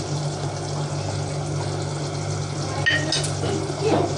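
Kitchen utensils clink sharply a few times about three seconds in, one with a brief metallic ring, and there is a softer knock a second later. Underneath runs a steady low hum with a faint hiss.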